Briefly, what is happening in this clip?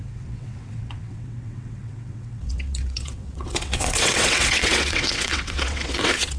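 Close-miked biting and chewing of a crispy deep-fried Korean corn dog covered in cheddar cheese sauce: dense crunching of the batter crust.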